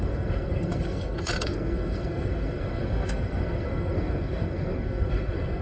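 Steady low outdoor rumble, with a sharp click of metal chopsticks against a metal pot about one and a half seconds in and a lighter click a couple of seconds later.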